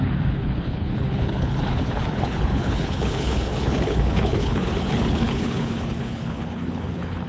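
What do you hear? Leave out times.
Wind rushing over the microphone.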